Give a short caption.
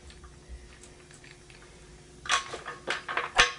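Metal clanking and rattling of a chain pipe wrench being fitted around a steel pipe.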